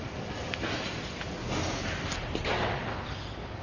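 Steady workshop background noise, a low rumble and hiss, with a few faint clicks.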